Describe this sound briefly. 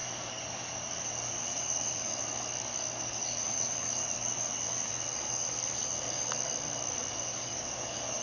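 Insects, such as crickets, trilling continuously at night in one steady high-pitched note, with a weaker lower trill beneath it. A faint distant engine drone runs underneath.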